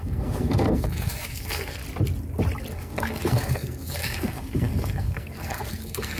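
Gill net being hauled in by hand over the side of a small boat: handling noise and several sharp knocks over a steady low rumble.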